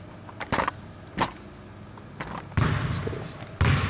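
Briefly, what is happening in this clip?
Basketball bouncing on a hardwood gym floor: a run of sharp, irregular bounces, each ringing out in the hall's echo.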